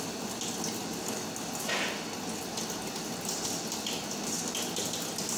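Tap water running in a thin stream into a stainless steel sink while a sponge scrubs a metal rice pot. Small clicks throughout, and one sharper knock about two seconds in.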